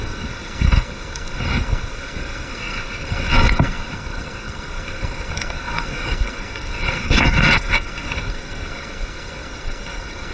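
Steady rush of river water and wind on the microphone. The wash is broken twice by short, loud noisy bursts, about three and a half seconds in and again about seven seconds in, with fainter ones near the start.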